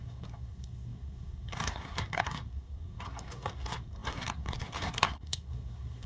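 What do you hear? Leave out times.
Pens and markers being handled and used on journal paper.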